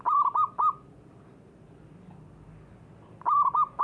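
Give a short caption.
Zebra dove cooing. It starts with a quick, even run of about a dozen short notes.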